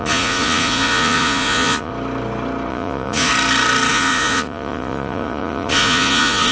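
Scroll saw running with a steady hum while its blade cuts through a thin wooden strip three times, each cut a burst of sawing noise lasting one to two seconds.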